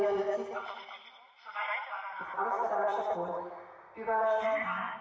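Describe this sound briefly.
Speech played through a simulated loudspeaker: a voice with a thin, narrow sound, lacking deep bass and the highest treble, starting suddenly out of silence.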